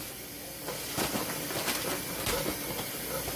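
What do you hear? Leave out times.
A few sharp knocks and rustles of kitchen handling.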